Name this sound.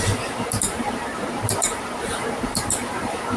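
computer mouse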